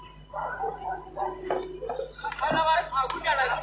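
People talking close to the microphone, with a few brief clicks in between.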